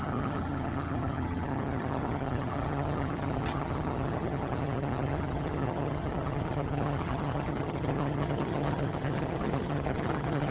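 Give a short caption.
TVS NTORQ 125 scooter's single-cylinder engine accelerating hard from low speed toward its top speed.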